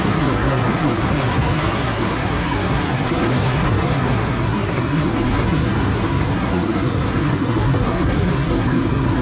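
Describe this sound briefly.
Steady road and engine noise heard inside a car's cabin while it drives at highway speed.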